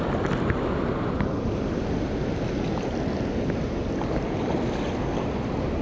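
Steady wind buffeting the microphone, a rough, even rumble with no pitch, with a few faint ticks.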